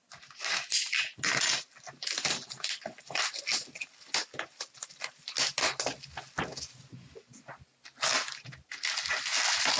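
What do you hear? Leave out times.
A 2016-17 Fleer Showcase hockey card hobby box being torn open and its foil packs pulled out and ripped: a run of irregular tearing, crinkling and rustling of cardboard and foil wrappers, with short pauses.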